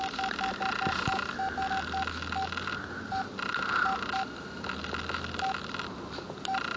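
Cell phone key tones as its navigation key scrolls through the menu: short beeps, all at one pitch, one for each press, a dozen or so, some in quick runs and some spaced apart.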